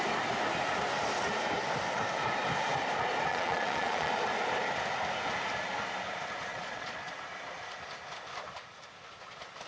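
Passenger coaches of a steam-hauled train rolling past, wheels clattering over the rail joints. Loud and steady at first, then fading from about halfway as the train draws away, the clicks of the wheels standing out near the end.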